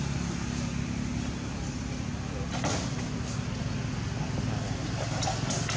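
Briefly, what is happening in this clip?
A steady low engine drone.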